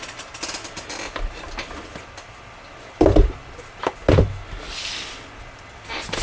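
Sealed cardboard trading-card boxes being set down and stacked on a table: two sharp knocks about a second apart, a little past halfway, with faint handling noise around them.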